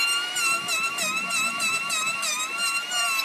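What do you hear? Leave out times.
Electric hand planer running as it shaves a glued-up wooden tabletop.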